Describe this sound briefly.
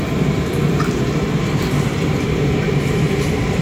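A steady low rumble at an even level, with a few faint clicks.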